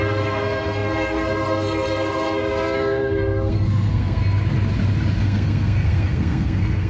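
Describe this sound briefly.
Multi-chime air horn of a diesel locomotive blowing the grade-crossing signal: two long blasts, a short one and a long one.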